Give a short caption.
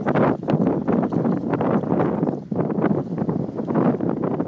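Wind buffeting the camera's microphone: a continuous rumbling rush that surges and drops in quick, irregular gusts.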